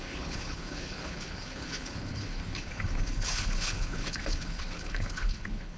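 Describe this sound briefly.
Engine of a hydraulic rescue-tool power unit running with a steady hum, with scattered metal clanks and knocks as crews work around the cut car body.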